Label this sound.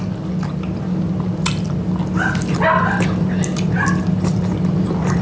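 dog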